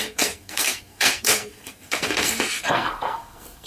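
Sheet of skateboard grip tape handled and its backing paper peeled off: a quick series of sharp crackles and snaps, then a longer, rougher crackling stretch that fades out.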